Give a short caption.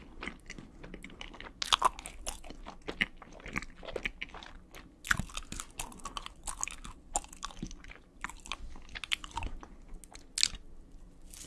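Close-miked eating of giant marshmallows: many soft, sticky clicks and crackles of chewing and biting.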